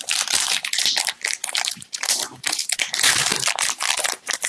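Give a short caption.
A foil trading-card pack wrapper being torn open and crumpled by hand, crackling in several bursts.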